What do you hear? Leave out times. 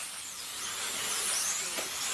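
Several slot cars running on a large banked track, their small electric motors whining, each whine sweeping up and down in pitch as the cars speed up and slow for the turns.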